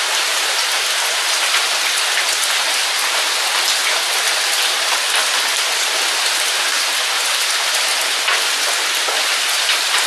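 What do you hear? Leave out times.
Steady rain falling on forest leaves and ground: an even hiss with occasional sharper ticks.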